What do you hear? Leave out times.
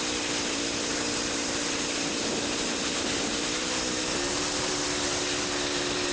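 Homemade bandsaw sawmill cutting through a frozen log: its small gasoline engine runs steadily under load over a continuous hiss of the blade and spraying sawdust.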